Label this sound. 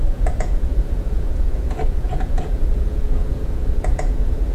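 computer mouse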